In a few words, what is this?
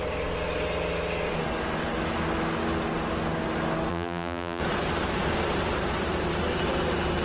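boat engine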